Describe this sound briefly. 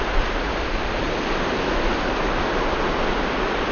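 Sea surf breaking and washing up a sandy beach.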